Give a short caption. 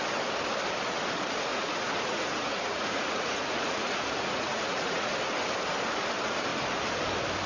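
Heavy rain pouring onto a street: a steady dense hiss of drops splashing on wet asphalt and puddled runoff.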